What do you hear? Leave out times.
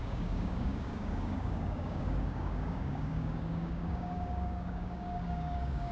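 Road traffic at a city intersection: cars and a van idling in a queue and driving past, with a steady low rumble of engines and tyres and engine hum that rises and falls as vehicles move off.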